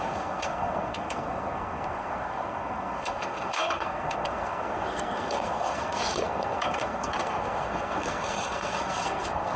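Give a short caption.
Handling of camp-cooking gear: scattered clicks, taps and knocks as a frying pan, a plastic food container and a portable gas camp stove are moved about on a folding table, over a steady background hiss.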